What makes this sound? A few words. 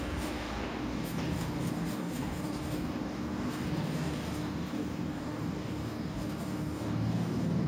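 pencil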